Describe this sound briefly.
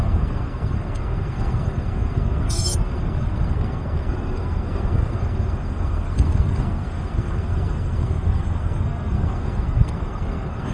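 Wind rushing over the microphone of a moving bicycle, a steady low rumbling noise.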